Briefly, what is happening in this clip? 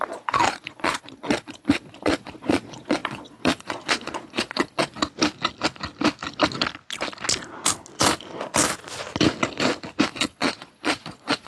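Close-miked crunching and chewing of a chocolate-coated crunchy wafer bar.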